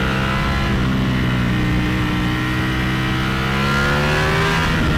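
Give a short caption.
Ducati Panigale V4S's 1103 cc V4 engine pulling hard on the move, its pitch climbing and easing as the throttle is worked through the bends.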